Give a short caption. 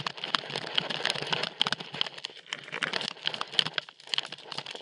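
Irregular crunching and crinkling rustle of a player on the move: footsteps on dry grass and dirt, and gear and clothing brushing close to the head-mounted camera.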